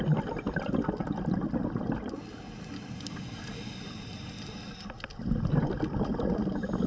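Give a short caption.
Scuba diver breathing through a regulator underwater.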